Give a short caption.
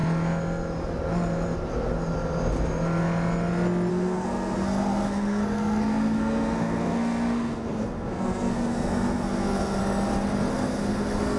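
Classic race car's engine heard from inside the cockpit, pulling hard under acceleration with the note climbing steadily.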